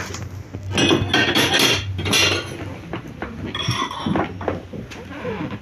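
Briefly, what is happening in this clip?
China plates and tea-set pieces clinking and clattering against each other and the table as they are set down.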